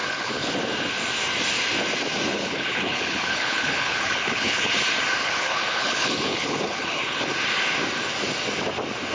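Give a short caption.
Jet airliner engines running steadily, a loud whine with a high tone held over the engine noise.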